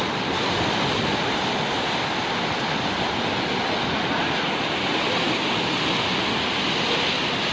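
Swollen, muddy river in spate rushing and churning over waves and foam: a loud, steady, unbroken water noise.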